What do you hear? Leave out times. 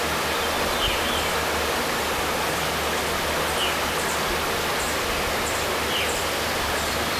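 Shallow stream flowing over a gravel bed: a steady rush of running water.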